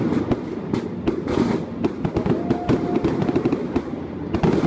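Fireworks display going off in rapid succession: a dense, continuous barrage of bangs and crackling, many reports a second.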